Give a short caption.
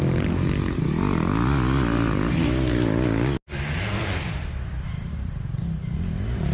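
Off-road dirt bike engines running and revving with the throttle opening and closing.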